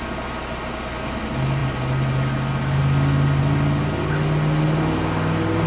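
Heavy truck diesel engine running, its pitch stepping up as it revs: once about one and a half seconds in, then again around four seconds and near the end.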